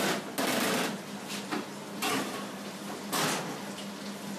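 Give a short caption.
Kitchen cooking sounds: pans and utensils clattering and knocking on a stainless-steel counter, with food sizzling in hot fat.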